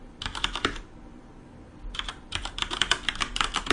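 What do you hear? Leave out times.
Computer keyboard typing: short runs of quick keystroke clicks with brief pauses between them, as a shell command is entered.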